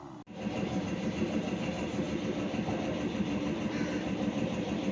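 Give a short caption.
Truck diesel engine running in edited segments. First a brief loud sweeping sound.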